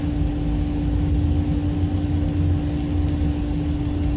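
Saucepan of sugar syrup at a foaming rolling boil on the stove, under a steady low rumble with one constant hum.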